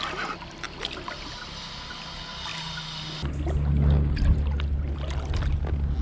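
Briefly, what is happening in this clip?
Water splashing and sloshing as a hooked wels catfish rolls and thrashes at the surface beside a float tube, in scattered short splashes.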